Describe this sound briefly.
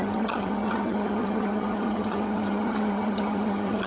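Arc welding.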